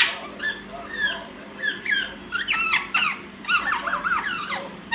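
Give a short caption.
Indian ringneck parakeets chattering to each other at rest, a busy run of short squeaky chirps, whistles and squawks that rise and fall in pitch. The calls come in bursts.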